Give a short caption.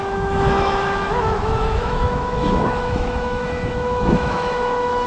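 Flute playing long held notes.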